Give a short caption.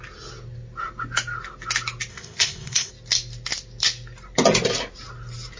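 Close-up mouth sounds of a man chewing crab meat with his mouth open: sharp, wet smacks and clicks at an irregular pace.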